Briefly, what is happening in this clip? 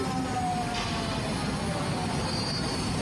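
Four-axis, 16-tool CNC woodworking machine running: its spindle motors give several steady whining tones over a rushing machine noise.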